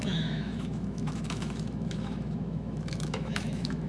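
Plastic-wrapped frozen food packages rustling and crinkling, with a few light knocks, as someone rummages in a freezer, over a steady low hum.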